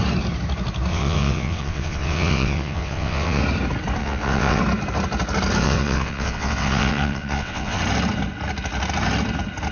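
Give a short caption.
The inboard engine of a 2001 HTM SR-24 performance powerboat idling on a flushing hose out of the water, running loud and low through its open through-transom exhausts with a steady rhythmic pulse. Water sprays out of the exhaust tips with the exhaust.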